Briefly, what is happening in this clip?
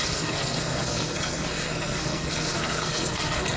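Pans simmering quietly on the hob, a steady low bubbling hiss, with a few light clicks of a utensil against a stainless steel saucepan as the sauce is stirred.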